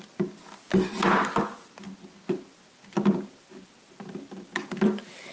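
Handling noise from a Samsung HD camcorder being moved about by hand: a string of light knocks and clicks, about seven, the loudest a little over a second in.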